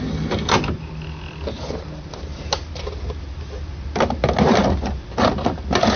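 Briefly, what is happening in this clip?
Sony SLV-D980P DVD/VCR combo's disc tray mechanism.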